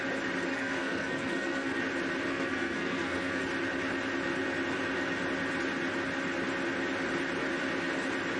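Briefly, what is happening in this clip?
Metal lathe with a four-jaw chuck: first scattered metallic clicks and knocks as the chuck key adjusts the jaws.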